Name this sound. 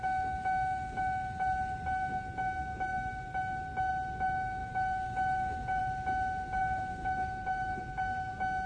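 railway crossing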